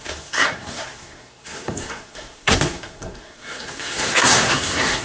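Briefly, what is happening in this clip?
Wire-mesh crayfish traps being picked up and moved about on a wooden floor: irregular rattles, scrapes and knocks.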